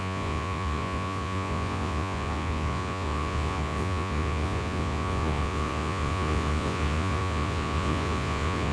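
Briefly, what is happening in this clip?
Seibu 6000 series electric train heard from inside the passenger car while running at speed.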